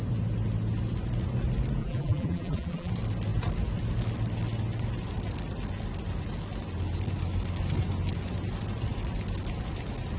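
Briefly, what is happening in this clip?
Toyota Camry driving.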